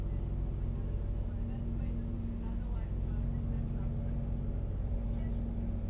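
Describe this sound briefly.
A steady low mechanical drone made of several even low tones, holding unchanged throughout.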